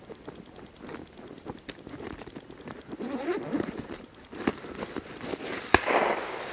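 Rustling and handling noise that grows louder toward the end, broken by a few sharp clicks or cracks, the loudest near the end.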